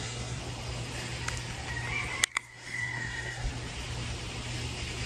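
A rooster crows once, faintly, about one and a half seconds in: one call of about a second that rises, holds and falls slightly. Under it runs a steady low rumble, and two sharp clicks with a brief dropout cut in near the middle.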